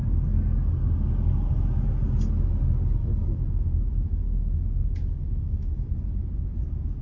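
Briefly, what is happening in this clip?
Steady low drone of a car's engine and tyres heard from inside the cabin while driving in city traffic, with two faint clicks.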